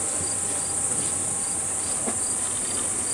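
Chorus of meadow insects stridulating: a steady high-pitched hiss, with a short chirp repeating about twice a second.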